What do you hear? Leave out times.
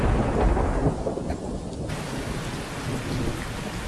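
Thunder over steady rain.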